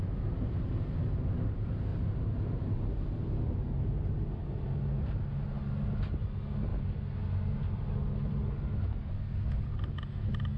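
Outboard motor of a Jeanneau Merry Fisher 795 Sport motor boat running steadily at cruising speed, about 21 knots, with the rush of wind and water from the hull and wake. A few light rattles about nine and a half seconds in.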